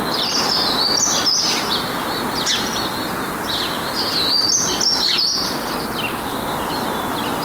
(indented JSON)
{
  "title": "Contención Island Day 55 outer northeast - Walking to the sounds of Contención Island Day 55 Sunday February 28th",
  "date": "2021-02-28 07:28:00",
  "description": "The Poplars Roseworth Avenue The Grove Moor Road North St Nicholas Avenue Rectory Grove Church Road Church Lane\nSparrow chatter\nacross small front gardens\nbehind low walls\nCars parked\non the south side of the lane\na lone walker passes by\nLost mortar below roof tiles\na sparrow flies to the hole",
  "latitude": "55.01",
  "longitude": "-1.61",
  "altitude": "57",
  "timezone": "Europe/London"
}